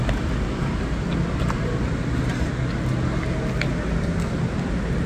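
Steady low hum of background street noise, with a few faint clicks, the clearest about three and a half seconds in.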